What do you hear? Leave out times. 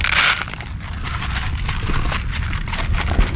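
Dogs crunching dry kibble out of plastic bowls: a steady crackle of chewing and bowl rattle.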